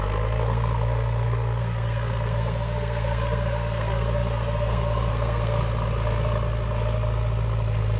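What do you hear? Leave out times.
Diesel engine of a JCB backhoe loader running steadily under load as the machine levels soil with its front bucket.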